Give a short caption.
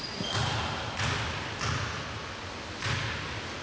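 Basketball dribbled on a gym floor.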